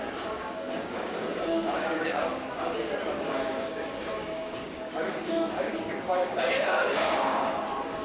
S Clinton St, Iowa City, IA, USA - Downtown chipotle
radio, conversation, restaurant